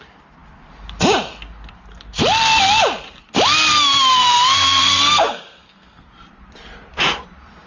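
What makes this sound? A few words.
die grinder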